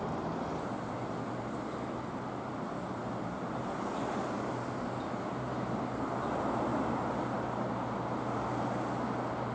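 Steady road traffic noise from cars and engines running along a busy road, an even rush with a low engine hum underneath.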